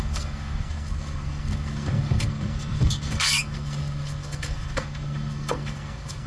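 A steady low motor hum, with scattered light knocks and clicks and a brief high squeak about three seconds in.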